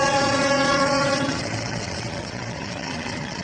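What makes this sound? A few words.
train horn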